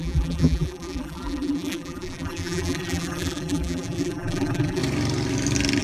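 A motor vehicle's engine running nearby, with a low rumble that grows louder from about one and a half seconds in. There is a single sharp knock just under half a second in.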